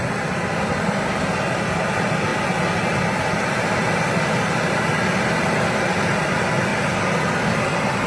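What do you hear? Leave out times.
Long-wand propane torch burning with a steady rushing roar as its flame jet sears steaks on a grill.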